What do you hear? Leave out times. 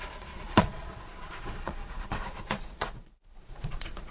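Plastic clips of an ASUS ROG Strix GL553VE laptop's bottom cover snapping loose as the case is pried apart at the side seam by hand.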